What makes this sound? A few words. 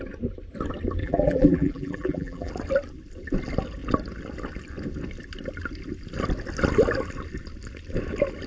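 water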